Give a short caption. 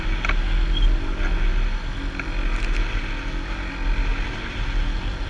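Wind buffeting the action camera's microphone over the steady rush of choppy water along a small sailboat's hull.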